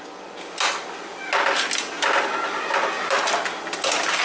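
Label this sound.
tongs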